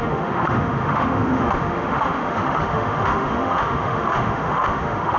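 Footsteps on a paved path at a steady walking pace, about two steps a second, over a steady background rush.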